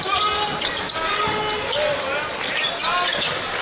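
Arena sound during live college basketball play: a ball being dribbled on the hardwood court, a few short knocks, over faint crowd noise and voices.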